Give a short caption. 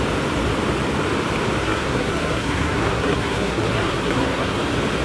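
Steady rushing noise with a low rumble, from wind and flowing river water.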